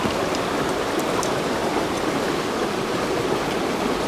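Shallow creek running over rocks: a steady rush of water, with a few faint ticks.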